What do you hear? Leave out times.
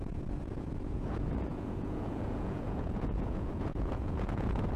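Single-cylinder supermoto motorcycle engine accelerating hard up through the gears, its pitch climbing and dropping back at each upshift.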